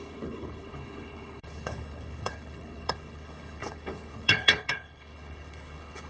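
Metal cookware clinking: a utensil knocking against a frying pan and pots on a portable gas stove. Scattered light clicks lead up to a quick run of loud, ringing metal clinks about four seconds in.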